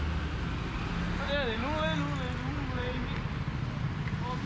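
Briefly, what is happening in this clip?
Town street traffic noise.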